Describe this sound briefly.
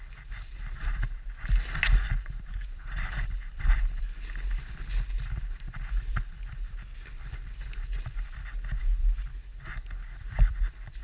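Turns through soft snow on a steep tree run: the snow hisses and scrapes in irregular swishes over a low rumble of wind on the microphone.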